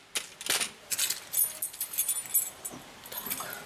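A folding shopping trolley being loaded into a car boot: a string of short knocks and metallic clinks and jingles, the busiest cluster a little over a second in.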